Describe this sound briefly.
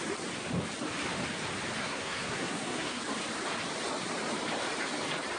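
Torrential rain mixed with hail pouring down steadily in a severe thunderstorm.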